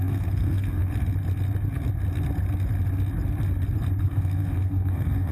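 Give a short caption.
Steady, loud low rumble of a bicycle riding over pavement, with wind and road vibration picked up by the seat-mounted GoPro Hero 2 camera.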